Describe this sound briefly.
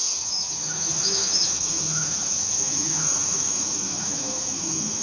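Steady high-pitched chorus of insects.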